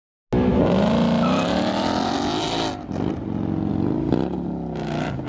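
Ford Mustang engine revving hard under throttle. It starts about half a second in, climbs in pitch for a couple of seconds, dips briefly near three seconds in, then revs on.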